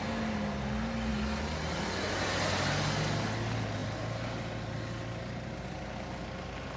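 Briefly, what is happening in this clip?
Range Rover P38 engine revving: a short rise and fall in revs.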